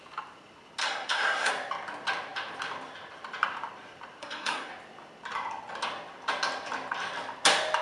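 Clear plastic feeder cup being fitted onto the wire bars of a bird cage: a string of light plastic clicks and rattles against the metal wire, with a louder click near the end.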